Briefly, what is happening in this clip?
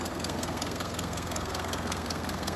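Curtiss OX-5 water-cooled V8 aero engine of a 1928 Command-Aire biplane running steadily on the ground, its propeller turning.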